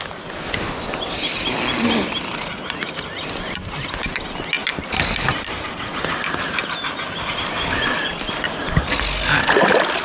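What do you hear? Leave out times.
Scattered sharp clicks and knocks from fly-fishing gear being handled in a kayak.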